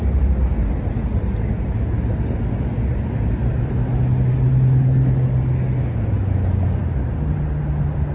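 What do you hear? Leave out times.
Vehicle noise.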